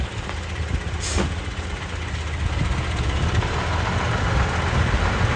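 Dump truck's diesel engine running steadily, with a short hiss about a second in and a louder rushing noise building from about halfway.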